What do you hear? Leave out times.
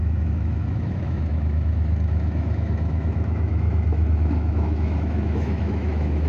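Diesel locomotive hauling a freight train toward a level crossing.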